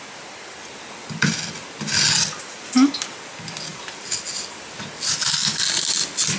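Julienne peeler scraping along a raw carrot in a few separate strokes, then a quick run of louder strokes near the end.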